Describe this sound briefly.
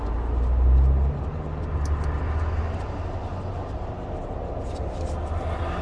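A motor vehicle running close by.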